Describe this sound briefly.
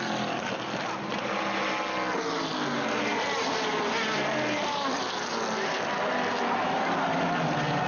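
Several sports-prototype race cars running through corners, their engine notes repeatedly falling and rising in pitch as they go by, with one car's note overlapping the next.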